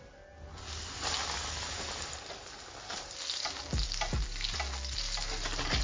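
Breaded potato cakes sizzling in hot oil in a frying pan, a steady hiss that picks up about a second in. From about four seconds in, a few sharp knocks and scrapes as a slotted spatula works the cakes against the pan.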